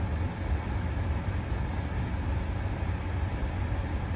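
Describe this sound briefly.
Steady low rumble inside a stationary car's cabin, with no distinct events.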